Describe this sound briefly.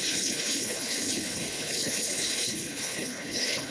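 BNSF intermodal freight train's cars rolling past: a steady rumble of wheels on rail with thin, steady wheel squeal.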